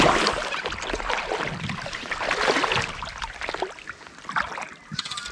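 River water sloshing and splashing close by, in irregular bursts, loudest at the start and easing off near the end.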